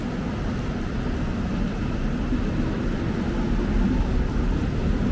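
Low rumble of a Seoul Line 1 electric commuter train at the platform, with a faint steady hum, growing gradually louder.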